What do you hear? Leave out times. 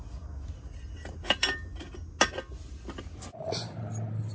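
A few sharp metal clinks and taps from handling a cut-open stock Yamaha R6 muffler canister and its inner tube.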